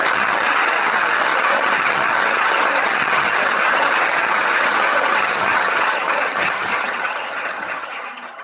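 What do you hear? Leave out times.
Audience applauding.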